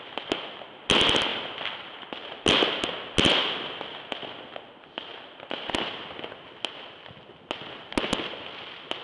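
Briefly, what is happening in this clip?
Consumer firework battery (cake) firing shot after shot.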